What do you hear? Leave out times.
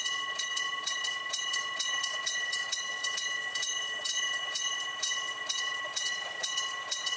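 Electric-bell level-crossing alarm (the old Showa-era bell type) ringing continuously with rapid, even hammer strokes on its gong: the warning that a train is approaching.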